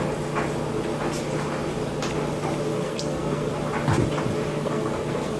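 Small hooves of newborn goat kids tapping and clicking on a hardwood floor, with one louder knock about three and a half seconds in, over a steady low hum.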